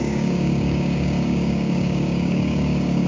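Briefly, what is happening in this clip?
Suzuki DF2.5 four-stroke single-cylinder outboard motor running steadily under way.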